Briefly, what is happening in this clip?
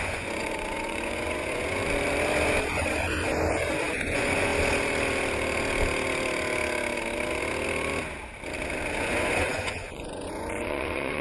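Kart engine heard from on board, its pitch climbing as it accelerates and dropping back each time it lifts off, over and over. A steady rushing hiss runs underneath.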